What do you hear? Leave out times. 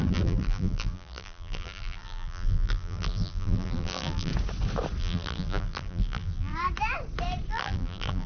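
Livestock bleating over outdoor noise.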